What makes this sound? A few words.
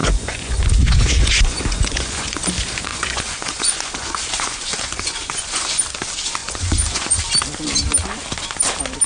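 voices and clatter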